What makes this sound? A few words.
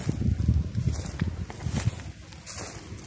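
footsteps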